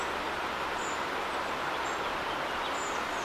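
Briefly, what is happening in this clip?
Steady rush of a fast river running over riffles.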